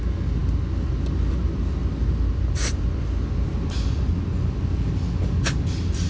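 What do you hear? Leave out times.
A car running, with a steady low engine and road rumble and scattered sharp clicks and rattles.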